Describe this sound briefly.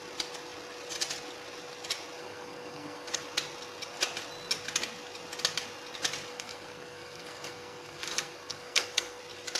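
Vegetable peeler shaving the tough outer layer off an artichoke's base and stem: faint, short scraping clicks at an irregular pace, over a steady faint hum.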